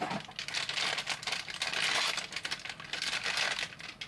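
Plastic bag and paper wrapping crinkling as they are handled, with sharp clicks of the black weight chips from a blind box knocking together; the crinkling is loudest about two seconds in.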